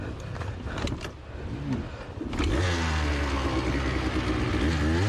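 Enduro dirt bike engine catching about halfway through after a few knocks and scuffs, then running steadily, with a short blip of the throttle near the end.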